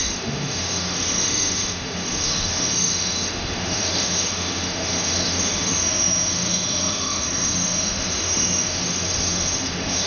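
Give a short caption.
High-speed dental handpiece whining as its straight fissure bur cuts a Class I cavity into a typodont molar. The high whine dips briefly several times as the bur is moved through the tooth.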